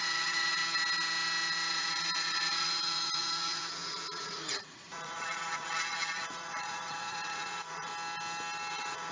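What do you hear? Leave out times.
Wood lathe spinning a silver maple burl and epoxy resin bowl blank while a bowl gouge cuts it: a steady whine of several tones over the hiss of the cut, breaking off briefly a few times as the tool lifts.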